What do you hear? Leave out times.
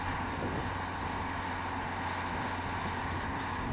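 Truck-mounted drill rig running steadily and loudly while drilling, a continuous engine and machinery drone.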